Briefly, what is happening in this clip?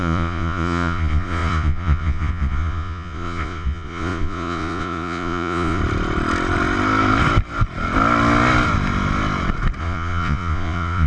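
Yamaha 426 four-stroke single-cylinder dirt bike engine under way, rising and falling in pitch as the throttle is opened and closed. Sharp clattering knocks come through as the bike runs over the bumpy track.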